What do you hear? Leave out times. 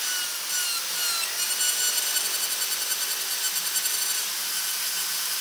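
Handheld electric rotary tool running with a steady high whine as its burr bit grinds into a wooden horse carving, over a hiss of wood being abraded.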